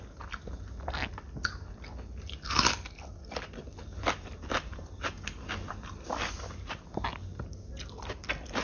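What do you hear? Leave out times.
Close-miked mouth sounds of a person eating rice and chicken curry by hand: chewing with a steady run of small wet clicks and several louder ones spread through.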